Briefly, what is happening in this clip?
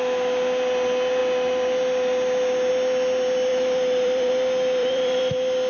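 A football commentator's single long held shout of "goal", sustained at one steady high pitch without a break, over steady crowd noise.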